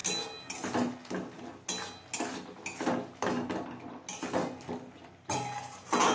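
Flat metal spatula scraping and knocking against a metal kadai while chopped tomato and pineapple are stirred: irregular strokes about twice a second, some with a brief metallic ring.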